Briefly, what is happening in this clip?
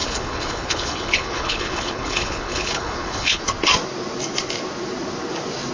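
Light scattered clicks and taps of thin balsa strips being picked up and handled on a cardboard work board.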